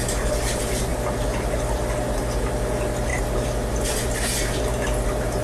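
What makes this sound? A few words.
aquarium pump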